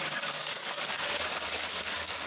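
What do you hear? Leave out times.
Lego 7730 train's 12-volt motor locomotive running along plastic track: a steady motor whir with rapid, even clicking from the wheels and gears.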